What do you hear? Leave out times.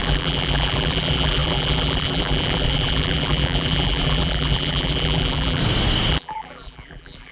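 Outdoor ambience of a steady high insect drone, a few short bird chirps and low rumbling noise.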